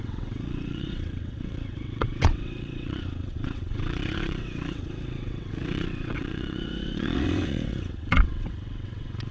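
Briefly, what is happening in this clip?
Honda CRF230 dirt bike's single-cylinder four-stroke engine revving up and down, the pitch rising and falling as the throttle is worked on a rough trail.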